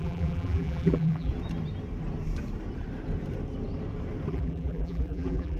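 Safari vehicle's engine running as it drives along a dirt forest track: a strong steady engine note for about the first second and a half, then a rougher, even rumble of the moving vehicle over the track.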